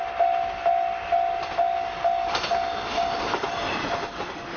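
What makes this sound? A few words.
crossing bell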